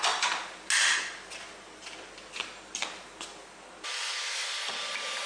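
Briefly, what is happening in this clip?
A few handling knocks and clicks.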